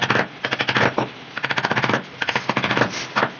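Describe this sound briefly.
Wood-carving chisel cutting into a carved wooden panel.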